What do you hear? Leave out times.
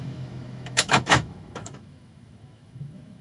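Toyota Rush heard from inside the cabin while stopped at idle, giving a steady low drone: the humming, rumbling noise the owner is complaining about.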